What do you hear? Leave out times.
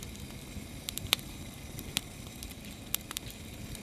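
Wood fire crackling, with sharp pops at irregular intervals over a low rumble of flames.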